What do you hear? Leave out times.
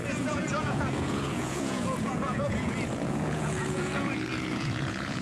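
Motocross motorcycle engines revving hard and easing off as the bikes ride over the dirt track's jumps, their pitch rising and falling over and over, with more than one bike running at once.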